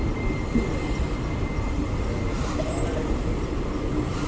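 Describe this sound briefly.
Passenger train coaches rolling slowly past a station platform: a steady rumble of wheels on the rails with a few short knocks.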